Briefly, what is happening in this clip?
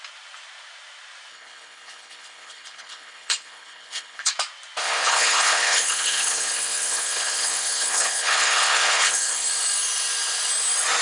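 Band saw running and cutting wood.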